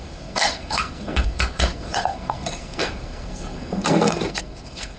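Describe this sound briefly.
Irregular light clicks, taps and short scrapes of a glass panel being slid into the grooves of a brass carriage clock case.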